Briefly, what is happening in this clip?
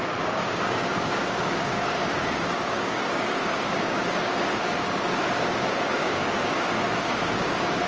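Automatic tunnel car wash running: a steady rush of water spray and machinery.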